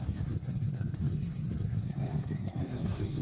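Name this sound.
car engine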